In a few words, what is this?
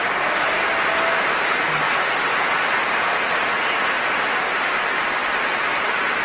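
audience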